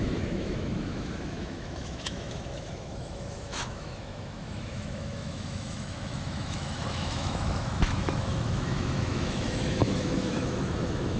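Wind buffeting the camera microphone: a steady, fluttering low rumble. A few sharp clicks come through it.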